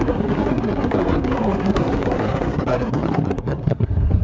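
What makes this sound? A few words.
wind noise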